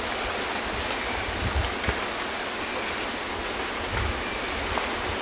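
Rainforest insects keeping up a steady high-pitched drone, with a few faint low thumps.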